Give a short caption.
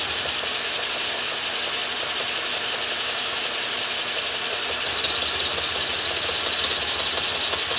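A 12-inch Atlas lathe running while a CCMT carbide insert faces off a crank web casting held in the three-jaw chuck: a steady hiss of the cut over the machine's running, with a thin, steady high whine.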